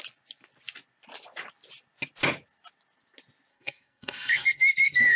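Hands handling a foil-wrapped trading card pack and cards: faint scattered rustles and clicks, with one sharp knock about halfway in. Near the end, a steady high whistled note sounds over a hiss.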